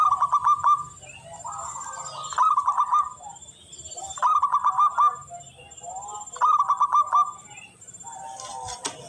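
Zebra dove (perkutut) cooing: a quick string of staccato coo notes repeated in four phrases about two seconds apart, stopping about three-quarters of the way through.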